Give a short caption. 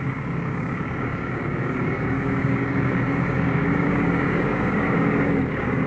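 Case JX75C front-loader tractor's diesel engine running under load as the loader works, its revs rising and falling a couple of times.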